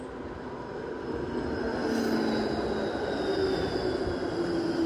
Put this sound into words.
Sound effects > Vehicles
Tram sound
15, city, iPhone, light, mics, Pro, rain, Tram